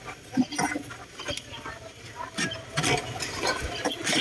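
Diesel fuel filter housing being worked loose by hand and lifted from its mount: a few light plastic clicks and knocks, with a louder clatter near the end.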